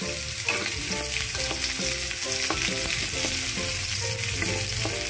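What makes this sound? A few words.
frying food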